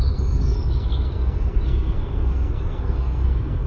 High St N, Dunstable, UK - Houghton Regis Chalk Pit ... west reedbed ...
Houghton Regis Chalk Pit soundscape ... west reedbed ... parabolic on tripod to minidisk ... bird calls from carrion crow ... jackdaw ... robin ... corn bunting ... water rail ... reed bunting ... moorhen ...snipe ... lots of traffic noise ... just a note ... although man made ... this was once the only site in southern England where water stood on chalk ... it was an SSI ... sadly no more ...